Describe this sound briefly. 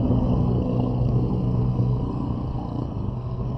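A vehicle engine runs through traffic.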